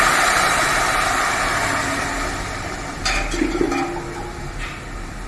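Water poured from a glass into a hot aluminium pressure cooker of fried rice and peas, a splashing rush that gradually dies away. A short knock with a brief ring comes about three seconds in.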